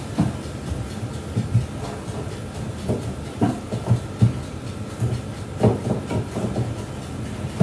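Hands working a piece of butter on a kitchen counter: soft, scattered taps and light rubbing, with a faint steady high tone underneath.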